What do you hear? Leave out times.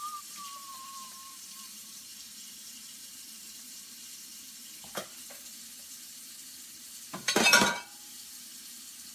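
Kitchen tap water running steadily into a sink during dishwashing.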